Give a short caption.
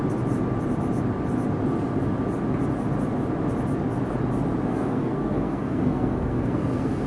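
Marker pen writing on a whiteboard.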